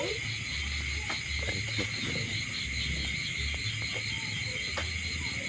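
Night insect chorus, likely crickets: a steady, high-pitched chirring with a rapid, even pulse, with a few faint clicks.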